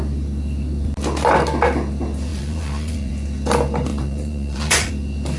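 A few short, soft knocks and clatters of cut guava pieces being handled and dropped into a bowl, over a steady low hum.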